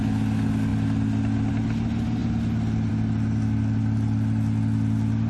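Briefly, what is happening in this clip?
New Holland Clayson 8060 combine harvester's engine running steadily under load while harvesting, a deep even hum that holds the same pitch throughout.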